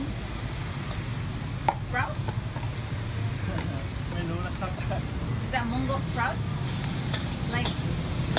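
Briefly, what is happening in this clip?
Metal spatula scraping and clanking against a carbon-steel wok as pad thai noodles are stir-fried, with steady sizzling of oil.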